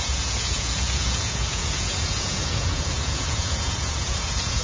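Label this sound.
steak sizzling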